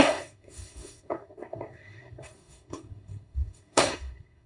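A non-stick kadhai being tipped and scraped out into a plate: a few sharp knocks of the pan with light scratching between them as the roasted grated coconut is emptied. The loudest knocks come at the start, about four seconds in and near the end.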